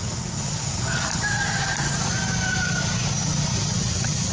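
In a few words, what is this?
animal call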